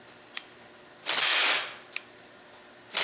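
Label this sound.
airsoft pistol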